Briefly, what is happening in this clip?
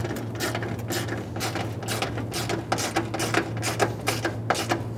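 Hand ratchet with an extension, tightening a bolt: a couple of sharp metal knocks.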